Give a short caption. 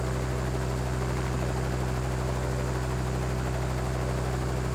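Helicopter running steadily: an even, unchanging low drone made of several steady tones.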